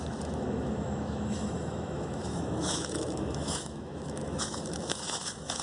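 Footsteps crunching on loose railroad ballast stone, roughly one step a second, over a steady low background noise.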